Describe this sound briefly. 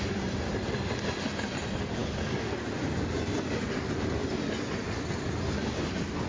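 A freight train's cars passing close by at speed: a steady loud rumble of wheels on rail, with the repeated clicks of wheels running over rail joints.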